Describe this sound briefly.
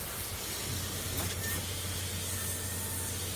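Steady hiss and running noise from a fiber laser cutting machine.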